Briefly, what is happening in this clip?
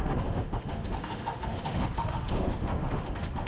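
A 15-inch gauge miniature steam train (a 1920 Barnes-built 4-4-2 locomotive) running along its track, heard low at the front buffer: a busy, even clatter of wheels on the rails.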